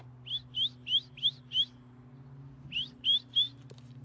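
A person whistling to call a dog: five quick rising whistles, a pause of about a second, then three more.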